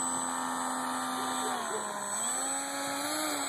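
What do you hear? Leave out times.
Electric motor and propeller of a Polaris Ultra RC float plane whining while it taxis on the water.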